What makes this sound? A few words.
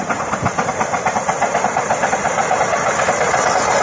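steam locomotive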